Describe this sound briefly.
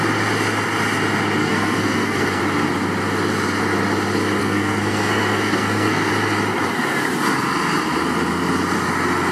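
Heavy diesel earthmoving machinery running steadily.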